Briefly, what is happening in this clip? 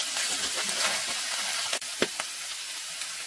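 Pieces of eel sizzling as they fry in a steel wok, stirred and turned with a metal spatula that scrapes and knocks against the pan. The frying breaks off abruptly and picks up again a few times.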